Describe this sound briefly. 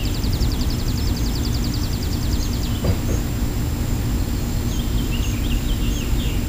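Outdoor ambience: small birds chirping.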